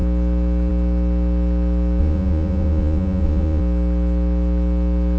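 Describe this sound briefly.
Steady electrical mains hum, a low drone with a row of higher overtones.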